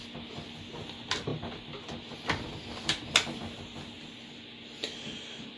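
A handful of sharp plastic clicks and knocks, spaced irregularly, as a Compaq LTE Elite laptop is lifted and lined up on its Compaq SmartStation docking station. A faint steady hum from the docking station's fan runs underneath.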